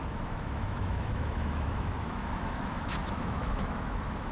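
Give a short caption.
Street traffic.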